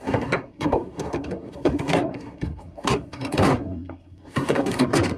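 Cable-driven window regulator for a 2003 Honda Element being worked into a car door through the access hole: irregular metal knocks, clunks and scrapes as the regulator's track and cables bump against the sheet-metal inner door panel. The loudest knocks come about three and a half and five seconds in.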